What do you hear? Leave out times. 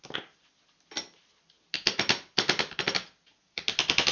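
Hand tools working on an old NiMH drill battery pack: sharp snips and clicks as cutters cut through the cells' nickel strips and metal terminal parts.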